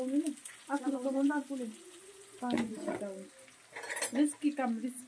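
Metal spoon stirring and scraping in cooking pots, giving several short pitched scrapes. Oil sizzles more strongly near the end.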